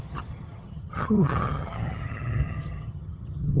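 A man's long, breathy "whew" sigh starting about a second in, falling in pitch at first and trailing off as an exhale.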